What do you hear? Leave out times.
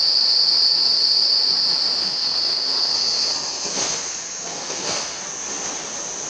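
Commuter train running, heard from inside the passenger car.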